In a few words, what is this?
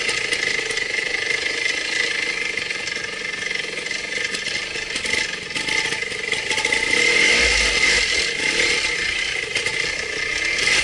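motorcycle engine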